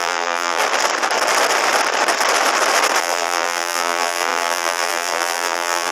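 Wind rushing steadily over a helmet-mounted camera on a motorcycle riding at highway speed.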